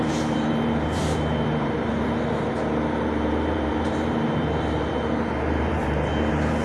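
Steady drone of running turbine-plant machinery, with a thin high whine held throughout and a few short hisses, the strongest near the end.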